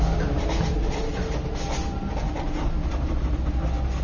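Pen scratching faintly across notebook paper as a word is handwritten.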